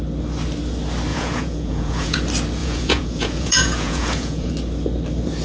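A metal fork clinks sharply once against a ceramic bowl about three and a half seconds in, after a few faint taps, over a low steady hum.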